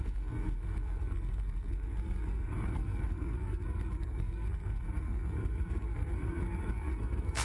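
Wind buffeting the microphone of a handlebar-mounted camera on a moving road bike, with a steady low rumble from the tyres rolling on asphalt. A single sharp crack comes near the end.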